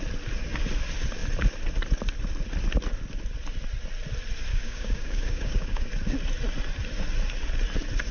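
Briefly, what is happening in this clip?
Mountain bike riding down a rough dirt and stone singletrack: tyres running over the ground and the bike rattling, with wind rumbling on the microphone. Short knocks from the trail come throughout.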